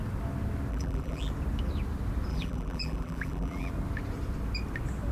Baie de mémard, Aix-les-Bains, France - Poule d'eau
Sur un ponton flottant baies de Mémard au bord de l'eau près d'une roselière, faible activité des oiseaux en cette saison, les cris répétitifs d'une poule d'eau, quelques moineaux, des canards colvert, goelands au loin.....
France métropolitaine, France, 2 October 2022